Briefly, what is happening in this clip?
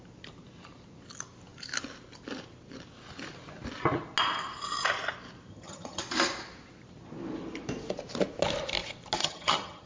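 Kitchen food-prep sounds: irregular knocks of a knife and hands on a wooden cutting board as bell pepper strips are handled onto a plate.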